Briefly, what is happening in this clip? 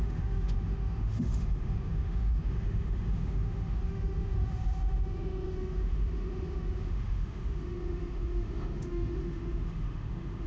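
Airbus A318 touching down, heard from inside the cabin.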